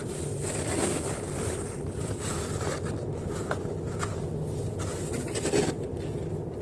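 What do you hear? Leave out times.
Wind buffeting the microphone in a steady rumble, with a snow shovel scraping across packed snow a few times.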